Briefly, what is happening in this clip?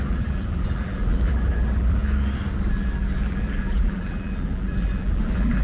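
Steady low rumble of motor vehicles, rising and falling in loudness, with a faint steady hum and light scattered clicks over it.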